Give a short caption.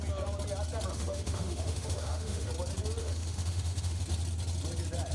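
Two drag cars rumble deeply at idle on the starting line.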